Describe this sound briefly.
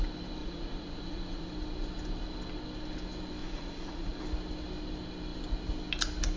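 Cables and a small plastic gauge housing being handled and pushed into place.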